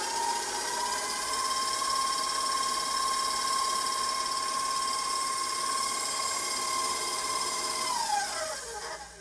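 KitchenAid Professional HD stand mixer motor running with a steady whine as the flat beater mixes the wet cookie-dough ingredients. It speeds up right at the start and winds down near the end, followed by a click.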